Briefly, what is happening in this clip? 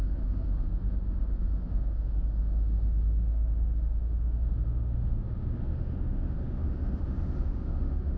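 A steady low hum with several held tones, like an engine running.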